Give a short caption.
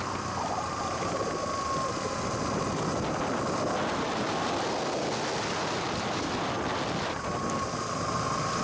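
A vehicle's engine running steadily over an unpaved gravel forest road, mixed with wind on the microphone. A whine in the engine note rises and falls a few times as the speed changes.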